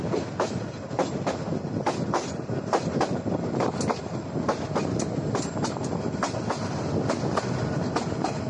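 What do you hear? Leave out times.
Passenger train running, heard from an open carriage window: a steady rumble with a quick, irregular clatter of wheels clicking over the rails.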